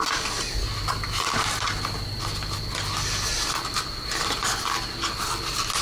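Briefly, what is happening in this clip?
Clicks and taps of hard plastic: a robot vacuum's clear plastic dust box and its filter being handled and fitted together by hand. Scattered light clicks.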